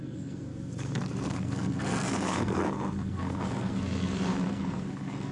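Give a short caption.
Lawn mower engine running steadily, a low even hum.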